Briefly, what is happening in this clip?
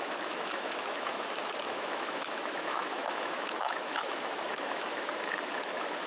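Backpacking canister stove burner hissing steadily under a pot of pasta at a boil, with scattered small pops and clicks from the bubbling pasta.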